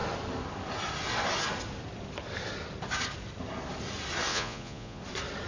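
Rubber spreader drawing body filler across a curved car body panel: faint scraping strokes about a second apart, with a sharp click about two seconds in.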